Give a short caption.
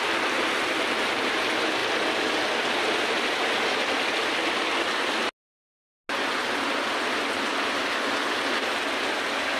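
Steady downpour of rain falling on concrete and puddles, an even hiss of rainfall.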